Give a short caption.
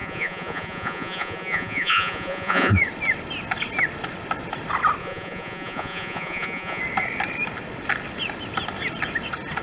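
Young chickens faintly peeping and clucking as they forage, in short scattered calls.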